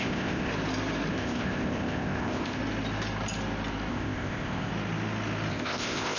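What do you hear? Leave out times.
Doosan DX55W wheeled mini excavator's diesel engine running steadily while its bucket scrapes and crunches through broken brick and concrete rubble.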